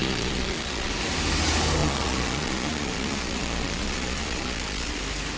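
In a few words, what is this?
rain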